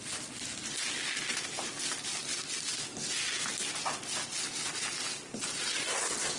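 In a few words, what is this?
rolling mat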